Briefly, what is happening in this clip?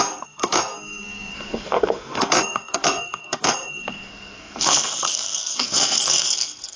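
Playgo plastic baby activity table worked by hand: bursts of plastic clicking and clattering as gears, wheel and buttons are turned and pressed, and beads rattling in the clear roller.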